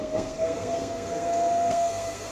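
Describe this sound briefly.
Vacuum cleaner running, air drawn through its hose with the nozzle end partly blocked by a cat's face and paws.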